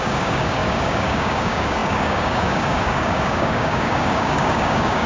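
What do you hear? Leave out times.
Twin-engine wide-body jet airliner on final approach with its landing gear down, coming in low overhead: a steady rush of jet engine noise and air that grows louder throughout.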